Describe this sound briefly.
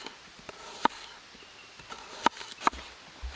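Knife cutting onions on a cutting board.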